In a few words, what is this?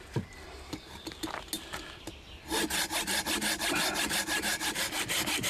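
hand saw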